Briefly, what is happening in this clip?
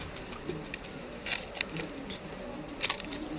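Hamster crunching food.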